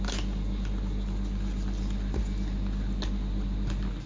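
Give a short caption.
Cardboard box of a webcam being opened by hand.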